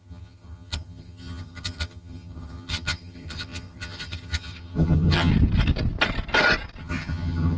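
Sharp metal clicks and clinks as the thin metal elements and tiny screws of a discone antenna are fitted by hand to its hub. About four and a half seconds in, a loud low rumble on the microphone starts and stays over the clicks.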